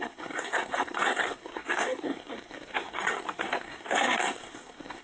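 Fishing tackle being handled: irregular light clicks and rustles, with a longer rustle about four seconds in.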